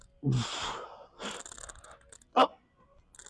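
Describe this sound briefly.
A man breathing hard.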